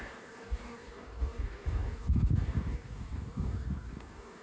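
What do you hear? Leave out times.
Honey bees humming steadily over an open hive as its frames are worked.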